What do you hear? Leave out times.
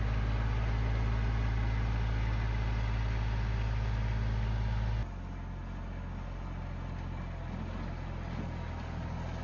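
Kubota compact tractor's diesel engine running steadily under light load, its sound shifting abruptly a few times.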